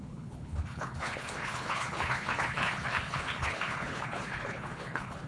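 An audience applauding. The clapping starts about a second in, is fullest in the middle and dies away near the end, over a steady low room hum.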